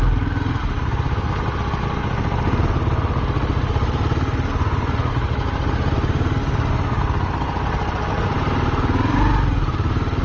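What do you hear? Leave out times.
Off-road motorcycle engine running under way.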